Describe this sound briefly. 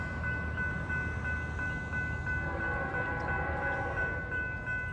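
A Norfolk Southern freight train approaching out of sight.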